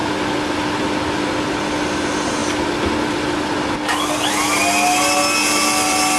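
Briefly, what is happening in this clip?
Milling machine at work.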